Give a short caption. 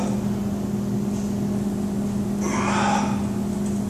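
Steady low machine hum in a small room.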